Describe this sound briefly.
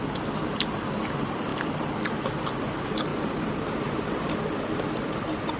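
Close-miked eating sounds: a person chewing rice and chicken curry eaten by hand, with scattered small mouth clicks and smacks over a steady hiss.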